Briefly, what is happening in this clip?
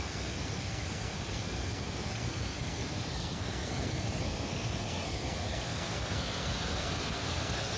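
Park fountain's water jets splashing into the basin: a steady, even rushing noise that stays at one level throughout.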